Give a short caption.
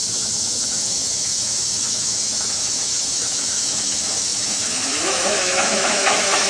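Brushed electric motors of a Great Planes Wildcat RC catamaran, their commutators wearing out, whining as the boat runs. Over a steady hiss.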